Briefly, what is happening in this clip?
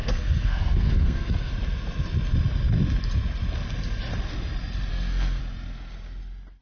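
Low rumble and irregular knocks from a Yangwang U8 electric SUV crawling over off-road course obstacles under hill descent control, heard inside the cabin with no engine note.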